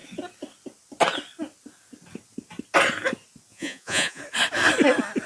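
A man laughing hard in short, breathy, cough-like bursts.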